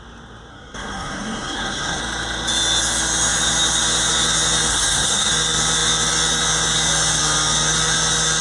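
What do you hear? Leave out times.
Power saw cutting through a car's metal body during a vehicle extrication.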